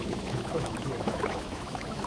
鯉魚潭, Shoufeng Township - In the lake shore
Very Hot weather, Yacht, Lake voice, Tourists
Zoom H2n MS+XY
Shoufeng Township, Hualien County, Taiwan, 28 August, 10:50